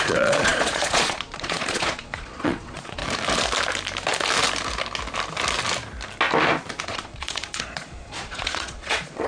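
Thin plastic packaging bag crinkling and rustling in irregular handfuls as a segmented helping-hand arm set is pulled out of it, with a few sharper crackles, the strongest about two-thirds of the way in.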